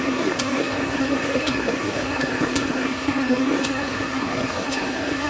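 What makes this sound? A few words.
lathe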